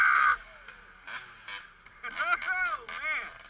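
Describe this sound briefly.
Quad (ATV) engines revving in repeated bursts as they climb a steep dirt hill, with onlookers' voices and shouts mixed in. The pitch of the engines rises and falls.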